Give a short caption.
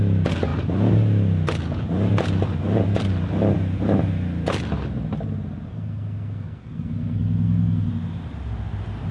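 Tuned Mercedes-Benz E500 W212 twin-turbo V8 revving and accelerating, its exhaust firing rapid strings of loud pops and bangs from a stage 3 pops-and-bangs tune.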